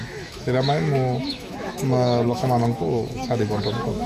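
A man speaking in Odia in a steady interview voice, with short pauses between phrases.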